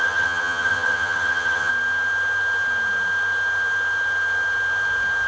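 Loud, steady hiss with a constant high-pitched whine running under everything, like heavy noise on a voice-call microphone line. A faint voice rises and falls in pitch under it about half a second in.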